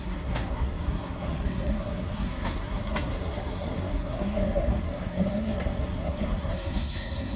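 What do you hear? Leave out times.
MEMU passenger train running past over the rails.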